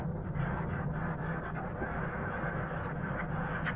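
Steady low background hum with a few faint clicks of a plastic spoon in a foam food tray, one just before the end.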